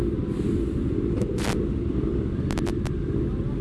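Steady low rumble of a motorcycle riding in slow, jammed traffic, with several short clicks between about one and a half and three seconds in.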